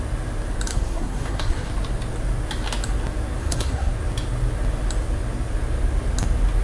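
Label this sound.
computer keyboard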